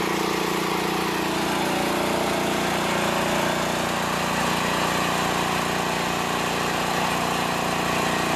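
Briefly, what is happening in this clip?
Small engine driving a pineapple-leaf decorticator drum, running steadily just after being started, with no leaves being fed.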